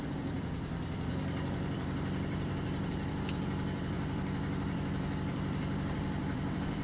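Car engine running steadily with road noise, heard from inside the cabin while the car cruises slowly: an even low hum.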